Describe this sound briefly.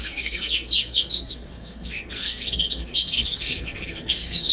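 Siskin × canary hybrid singing.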